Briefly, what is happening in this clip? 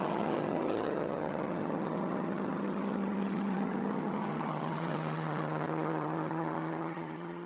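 Car engines accelerating and passing, their notes rising and falling in pitch, in two waves.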